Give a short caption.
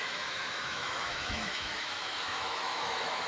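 Handheld hair dryer blowing steadily as it dries a wet dog's coat, its rush swelling and easing as it is moved about. A few soft low thumps come through now and then.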